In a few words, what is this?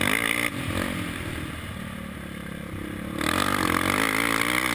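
ATV engine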